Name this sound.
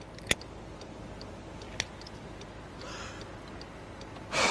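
breathing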